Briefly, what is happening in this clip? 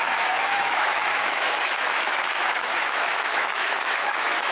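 Audience applauding steadily: a dense, continuous patter of many hands clapping.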